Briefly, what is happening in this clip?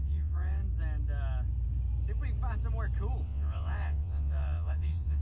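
Steady low rumble of a turbocharged squarebody pickup heard inside its cab, with a man talking over it.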